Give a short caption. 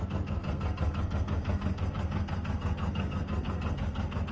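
Narrowboat's inboard diesel engine running steadily while cruising, with an even, rapid pulse.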